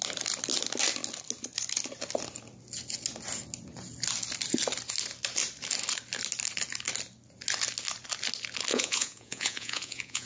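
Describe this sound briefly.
A puppy chewing and tugging at the torn plastic shrink-wrap label of a plastic protein-shake bottle: irregular crinkling and tearing of thin plastic, coming in bouts with short pauses.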